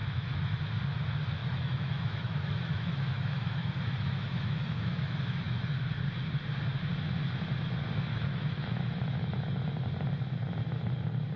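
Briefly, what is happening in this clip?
Falcon 9 first stage's nine Merlin 1D engines during ascent, heard from the ground as a continuous rocket rumble.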